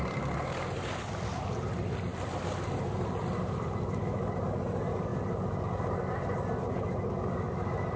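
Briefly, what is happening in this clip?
A boat's engine running steadily under wind and water noise.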